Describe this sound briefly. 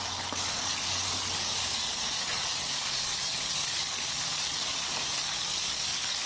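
Food frying in a wok over a gas burner: a steady sizzling hiss as it is stirred.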